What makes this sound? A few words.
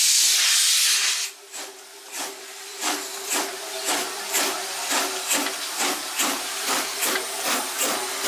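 steam locomotive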